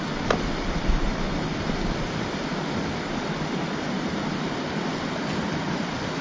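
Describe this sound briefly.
Steady rushing background noise with a few isolated sharp knocks.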